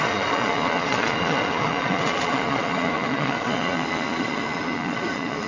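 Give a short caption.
Coal train's hopper wagons rolling past, with wheel squeal heard as several steady high ringing tones over the rumble and a few sharp clacks.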